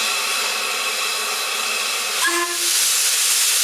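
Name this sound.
steam locomotive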